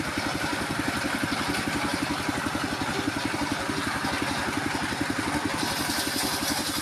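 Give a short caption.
Diesel engine running steadily, driving a large circular saw blade that rips lengthwise through a waru log. A harsher, hissing cutting noise rises and falls over the engine drone as the log is fed.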